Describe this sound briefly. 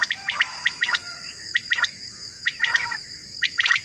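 Caged decoy quails (batair) calling to lure wild quail.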